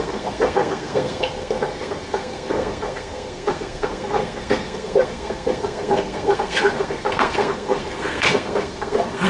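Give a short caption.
Melted candle wax trickling from a metal pouring pitcher into glass candle jars: a soft, irregular pattering stream.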